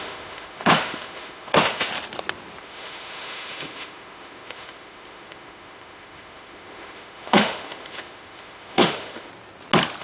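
A blade chopping into oak: three sharp chops about a second apart, a pause of about five seconds, then four more chops at the same pace.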